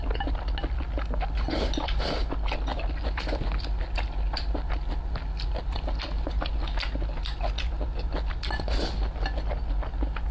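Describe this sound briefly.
A person chewing and crunching food, with many small sharp, irregular clicks of bites and chews, over a steady low hum.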